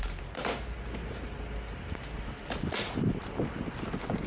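Plastic air-column packaging rustling and crinkling as hands cut and pull it open with a snap-off utility knife, with a few sharp clicks. The loudest click comes about three seconds in.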